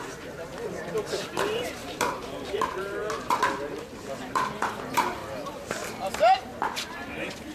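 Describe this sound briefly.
Pickleball paddles striking a hard plastic ball.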